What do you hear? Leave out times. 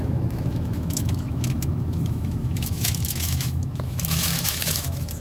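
Close-up biting and chewing of a burger.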